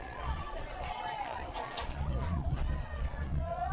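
Voices shouting and calling out across a football field, in long rising and falling calls, over a low rumble.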